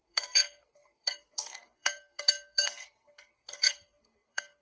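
Metal spoon stirring vinegar dressing in a ceramic bowl, clinking against the sides about two or three times a second at an uneven pace, each clink ringing briefly.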